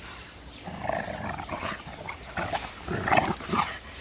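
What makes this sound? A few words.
dog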